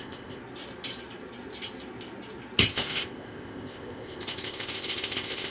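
A cockatoo rummaging with its beak in a plastic bin of wooden blocks and toys: scattered clicks and knocks, a louder knock about two and a half seconds in, then a fast rattling run of clicks for the last second and a half.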